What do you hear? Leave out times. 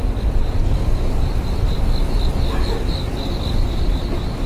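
Steady low rumble of wind on the microphone and of tyres on the road during a bicycle ride.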